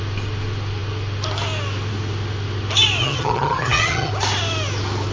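Kittens meowing: about four short, high calls from about a second in, some rising then falling in pitch, over a steady low hum.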